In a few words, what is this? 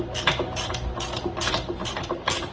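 ratchet wrench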